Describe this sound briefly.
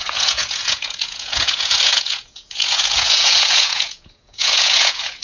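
Clear plastic bag crinkling as it is handled and pulled off a boxed figure, in several bursts with short pauses between.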